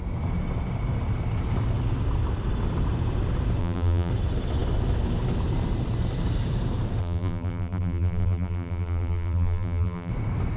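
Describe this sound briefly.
Car driving slowly over a brick-paved street: a steady low rumble of tyres and road noise with wind on the microphone.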